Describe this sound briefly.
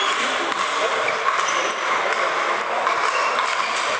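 Constant clatter of table tennis balls clicking off bats and tables from several games going on at once in a large hall, with a rally played with sandpaper bats in front.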